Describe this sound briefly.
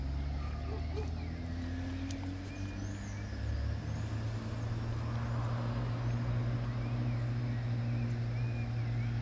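Outdoor ambience with small birds chirping and a motor vehicle's engine running.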